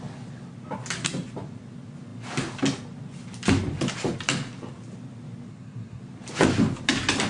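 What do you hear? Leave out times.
Two Great Danes moving about and playing on a hardwood floor: irregular clicks and knocks of claws and paws on the boards, with a few heavier thumps, over a steady low hum.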